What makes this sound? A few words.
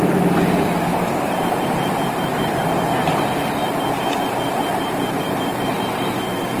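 telehandler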